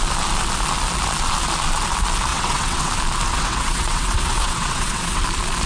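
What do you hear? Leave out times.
Freshly poured soda fizzing in a glass: a steady crackling hiss of carbonation bubbles bursting at the surface.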